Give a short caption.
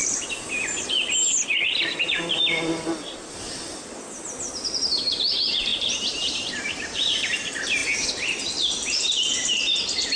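Several songbirds singing and chirping, with rapid high trills among the calls.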